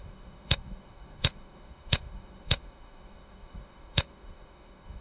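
Computer mouse button clicking, six sharp single clicks at uneven intervals while a software scene is being chosen.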